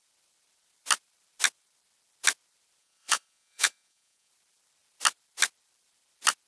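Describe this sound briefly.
Computer mouse clicking: single sharp clicks and a few quick double clicks at irregular intervals, about twenty in all, with dead silence between them.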